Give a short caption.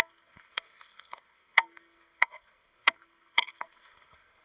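Seawater sloshing and splashing around a camera held at the waterline.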